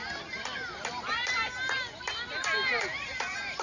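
Young girls' high-pitched voices chanting and shouting, over a steady beat of sharp claps about two and a half a second.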